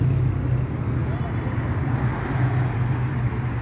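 Street noise: a steady low hum of traffic with indistinct voices in the background.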